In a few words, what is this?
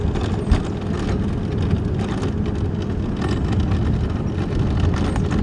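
mobility scooter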